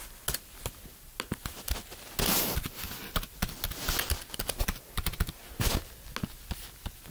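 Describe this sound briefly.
Typing on a computer keyboard: irregular key clicks with short pauses between bursts.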